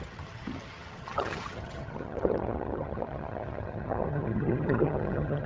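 Water sloshing and splashing around a hand-held dip net being pulled through the water.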